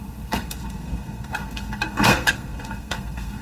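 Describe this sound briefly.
Worm rake scraping and clicking against the pins of a knockoff Kwikset pin-tumbler lock cylinder: scattered small metallic clicks.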